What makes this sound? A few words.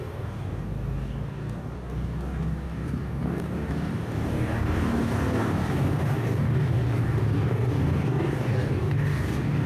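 road traffic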